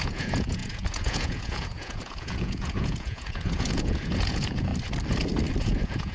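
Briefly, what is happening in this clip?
Mountain bike descending a rocky trail: tyres rolling and crunching over loose stones and rock with constant rattling knocks from the bike.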